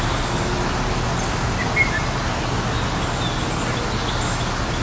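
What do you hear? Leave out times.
Outdoor ambience.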